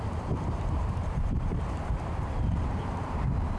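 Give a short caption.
Wind buffeting the microphone: a steady low rumbling noise that rises and falls.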